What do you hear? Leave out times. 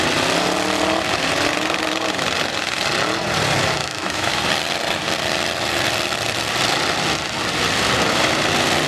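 Several demolition-derby pickup truck engines running hard at once, their pitch rising and falling again and again as the drivers rev them, over a continuous roar.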